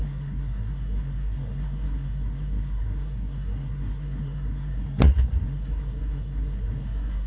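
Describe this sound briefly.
Steady electrical mains hum on the nest-box webcam's audio feed.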